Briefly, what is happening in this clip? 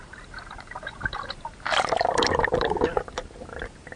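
Sea water sloshing and gurgling around a camera held at and below the surface, with uneven bursts of bubbling and splashing and scattered clicks.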